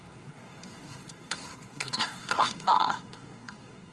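Steady low hum of a car interior while driving, with a cluster of short, loud vocal sounds about halfway through: grunts or groans rather than words.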